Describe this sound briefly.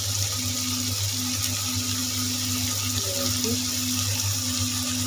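Onions and tomatoes sizzling steadily in hot mustard oil in a kadai on a gas stove, a continuous frying hiss with a low hum beneath.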